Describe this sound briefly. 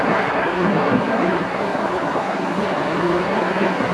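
Steady rushing noise of city street traffic passing below.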